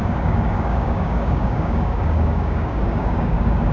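Steady low rumble of road and engine noise heard from inside a car's cabin while it drives through a road tunnel.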